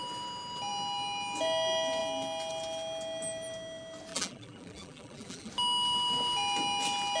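Elevator arrival chime: three ringing tones, each lower than the last, sounding twice. A sharp click comes between the two chimes.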